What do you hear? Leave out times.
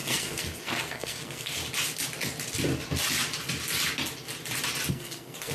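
Puppies moving about a plywood pen.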